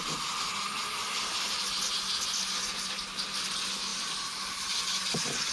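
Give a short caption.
Garden hose spray nozzle running steadily, spraying water onto a cleaned blue crab to rinse it out.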